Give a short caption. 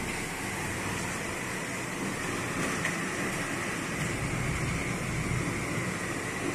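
Torrential rain from a thunderstorm pouring down steadily, an even dense hiss of water with no breaks.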